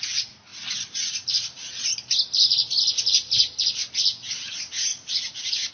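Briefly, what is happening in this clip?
Small birds chirping rapidly and without pause.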